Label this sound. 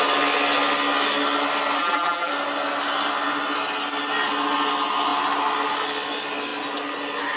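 insect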